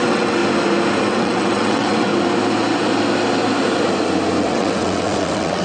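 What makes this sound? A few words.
tractor engine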